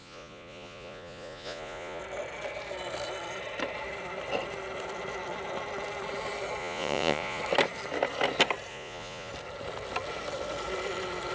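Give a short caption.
Electric motor and gearbox of a scale RC crawler whining steadily as the truck creeps up a steep climb under load.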